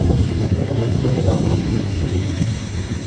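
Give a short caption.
Double-stack intermodal freight train rolling past: a steady rumble of steel wheels on rail.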